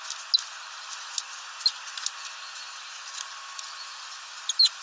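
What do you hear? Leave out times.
Great tits at a fat feeder.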